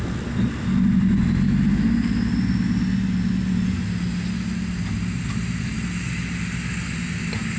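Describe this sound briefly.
Loaded Isuzu Deca dump truck's diesel engine pulling away and driving off.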